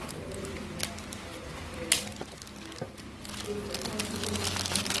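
Clear plastic packaging bags crinkling and rustling as they are handled and unwrapped, with a sharp tick about two seconds in. The crinkling grows denser and louder over the last couple of seconds.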